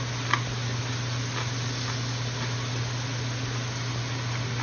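A few faint, scattered crunches of someone chewing a crispy pan-fried shad piece with its bone in, over a steady low hum.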